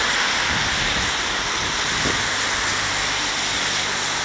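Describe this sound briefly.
Steady hiss of car tyres on a wet street.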